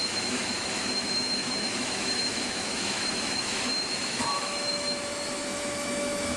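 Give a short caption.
A large belt-driven machine powered by an electric motor runs with a steady, loud rushing noise and a thin high whine.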